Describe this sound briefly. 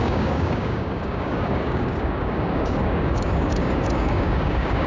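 Blasting in an open-pit gold mine.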